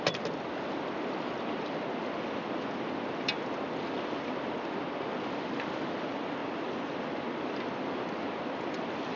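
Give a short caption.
Steady rush of fast-moving river water in the current below a lock and dam, even and unbroken.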